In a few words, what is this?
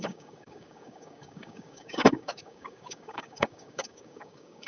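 hand tools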